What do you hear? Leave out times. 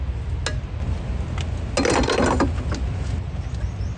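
Birds chirping now and then against a few sharp knocks and clatters, one longer rattle among them.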